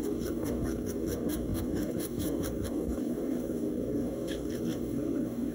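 Paintbrush bristles scratching lightly across textured canvas in many short, quick strokes, a few a second, as white paint is feathered on in little X marks to texture fur. The strokes thin out briefly about two thirds of the way through while the brush is dabbed on the palette.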